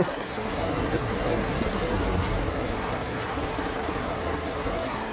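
Shallow stream current rushing steadily around wading legs, with some low rumble of wind on the microphone.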